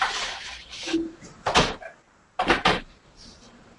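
Pizzas going into a home kitchen oven: a scraping rustle at first, one sharp clunk a little under two seconds in, then two more clunks in quick succession near three seconds.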